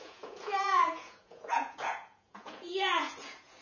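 A woman's voice in several short, high, expressive vocal bursts, each bending up and down in pitch, with brief pauses between them.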